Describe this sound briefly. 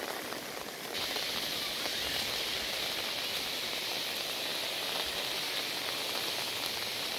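Steady hiss of falling water, from rain and the rocky cascades of Lodha Falls below.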